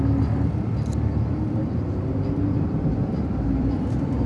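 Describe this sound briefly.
Cummins ISL9 inline-six diesel engine and driveline of a 2012 Gillig Advantage transit bus, heard from inside the passenger cabin as the bus drives, a steady low drone throughout.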